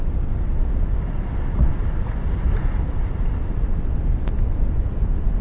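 Wind buffeting the microphone as a steady low rumble, with small waves washing and breaking against the shore rocks.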